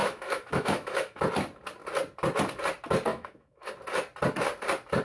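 Nerf Retaliator spring blaster, stripped down without stock, being primed and fired over and over: a quick string of plastic clacks and shots, several a second.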